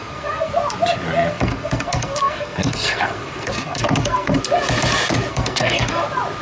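Computer keyboard being typed on, its keys clicking in irregular runs of keystrokes.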